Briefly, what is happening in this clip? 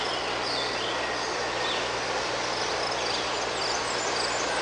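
Rural outdoor ambience: an insect trilling in a steady, even pulse, with scattered bird chirps over a low wash of background noise.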